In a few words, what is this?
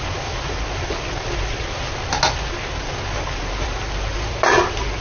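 pan lid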